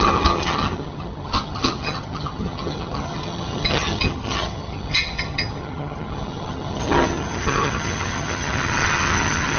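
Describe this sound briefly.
Scattered metallic clinks and knocks as steel frame pins and a bar are worked into the frame of a running line tensiometer seated on wire rope, over a steady low machinery hum.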